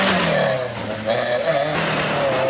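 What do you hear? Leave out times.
Citroën C2 rally car's engine revving hard and dropping back again and again, rising in pitch through the gears and falling off for tight tarmac corners. The sound breaks off abruptly a few times where different passes are cut together.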